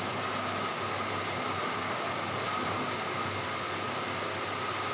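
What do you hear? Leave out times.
Pet grooming vacuum with a hose-fed clipper running steadily while shaving a Persian cat's coat.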